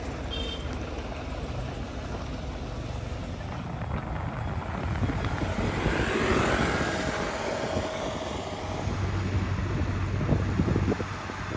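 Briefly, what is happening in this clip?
New Holland 5500 tractor's 55 hp diesel engine running steadily as the tractor drives along a road towing a paddy thresher.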